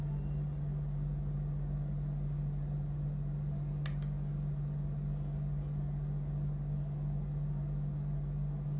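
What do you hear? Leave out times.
Steady low hum with no change in pitch or level.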